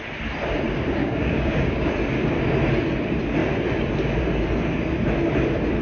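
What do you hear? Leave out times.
R160A subway car running through the tunnel, heard from inside the car: a steady loud rumble of wheels on rail with clickety-clack over the rail joints.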